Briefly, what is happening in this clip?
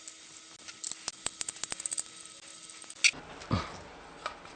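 A screwdriver backing screws out of 3D-printed plastic parts: runs of rapid clicking.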